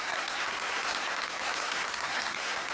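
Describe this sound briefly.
A crowd applauding.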